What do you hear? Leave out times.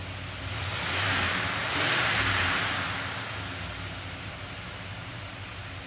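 The turbocharged 350 cu in LM1 V8 of a 1981 Chevrolet Camaro Yenko Turbo Z idles through its dual exhaust and is revved in short blips, in three groups.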